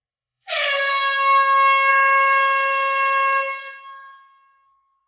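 Air horn sounding one long blast of about three seconds, its pitch dropping briefly as it starts, then dying away in the reverberation of an enclosed hall.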